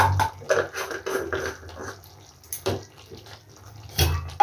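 Steel kitchen utensils being handled: a quick run of light clinks and scrapes from spoons and containers, one knock about three seconds in, and a louder metallic clank with a short ring near the end.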